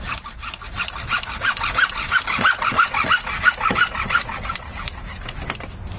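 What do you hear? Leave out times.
Hacksaw cutting through a white PVC sump-pump discharge pipe with quick back-and-forth strokes.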